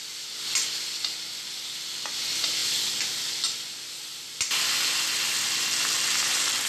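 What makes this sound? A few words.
frying food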